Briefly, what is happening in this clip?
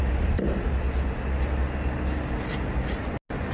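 Soft handling sounds as a cloth is rubbed along a knife blade: light rubbing and small clicks.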